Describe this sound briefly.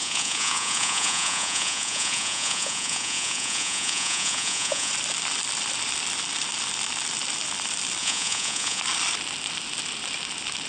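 A few sharp clinks and knocks of cookware.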